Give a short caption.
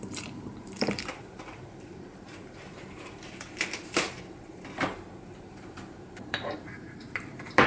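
Wooden chopsticks stirring mashed boiled egg, tuna and mayonnaise in a glass bowl.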